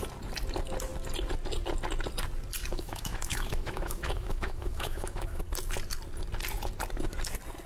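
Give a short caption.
Close-miked biting, crunching and chewing of chili-oil-soaked skewered food such as lotus root slices and vegetables. The crunches come thick and irregular throughout, with wet chewing between them.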